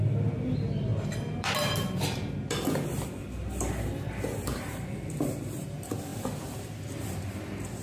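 A metal ladle clanks against the metal pan with a ringing strike a little under two seconds in, and again about a second later. Then a spoon scrapes and taps around a stainless steel bowl as hot jaggery syrup is mixed into ground puffed rice and rice flour.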